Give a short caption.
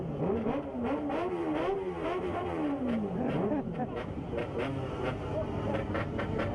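Sport motorcycle engines being revved in repeated throttle blips, several overlapping, each rising and falling in pitch over a steady low running rumble.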